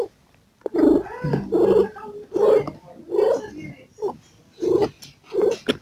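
A mother cat in labor giving a run of short, repeated low calls, about one or two a second, one of them longer with a wavering pitch; they are cries of labor pain.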